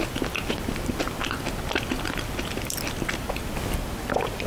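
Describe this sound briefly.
Close-miked mouth sounds of someone eating dessert: moist chewing with small clicks and smacks.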